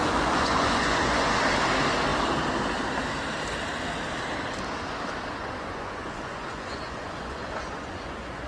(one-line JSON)
{"title": "dkfrf: chinese new year, Amsterdam Feb.7 2008 11pm - dkfrf: chinese new year", "latitude": "52.37", "longitude": "4.90", "altitude": "5", "timezone": "GMT+1"}